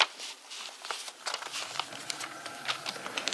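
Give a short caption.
Paper and small objects rustling and crinkling, with irregular small clicks and knocks as they are handled.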